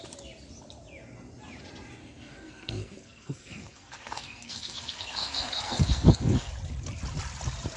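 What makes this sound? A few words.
water splashing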